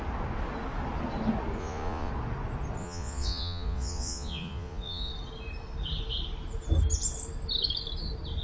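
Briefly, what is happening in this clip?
Woodland songbirds chirping and singing in many short phrases, over the low steady wash of water stirred by an electric narrowboat's propeller, with a faint steady hum.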